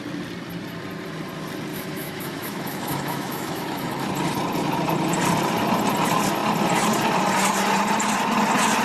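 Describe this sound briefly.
Ultralight gyrocopter's engine and propeller running steadily.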